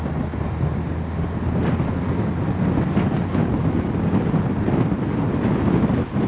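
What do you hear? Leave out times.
Car driving along a road: a steady low rumble of engine and tyre noise, with light knocks now and then.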